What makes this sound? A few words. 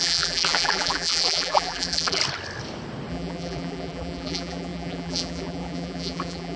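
wading footsteps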